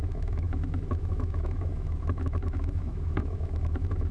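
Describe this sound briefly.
Motorboat under way at speed across a light chop, its engine running with a steady, unchanging deep drone. The sound of water and hull rides over the engine.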